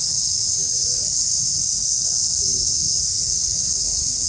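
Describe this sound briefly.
A steady, high-pitched insect chorus that runs unbroken, over a low rumble.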